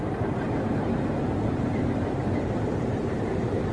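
YDM-4 diesel-electric locomotive running with a steady low engine rumble.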